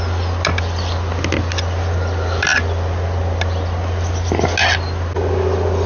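Sharp metallic clicks and clinks of small parts being handled and fitted onto a chainsaw's crankcase: about five scattered clicks, the loudest just under three seconds in, over a steady low hum.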